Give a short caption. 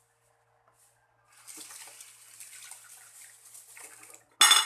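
Kitchenware clatter.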